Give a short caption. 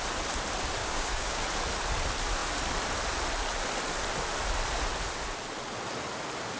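Small mountain creek rushing over a rocky cascade, a steady whitewater hiss.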